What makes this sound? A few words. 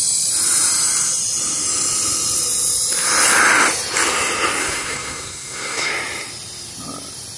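spray can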